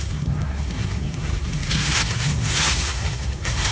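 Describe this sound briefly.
Dry leaf litter crackling and rustling in irregular bursts as a Hispaniolan solenodon roots through it with its snout, over a low steady rumble.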